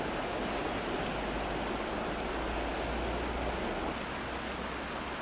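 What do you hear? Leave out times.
A mountain river rushing over rocks, a steady watery hiss. It grows louder.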